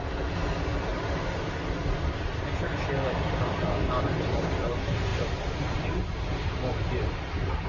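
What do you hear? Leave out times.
Strong storm wind buffeting the microphone over heavy surf breaking against rocks and a seawall, a dense, steady rush that swells and eases with the waves.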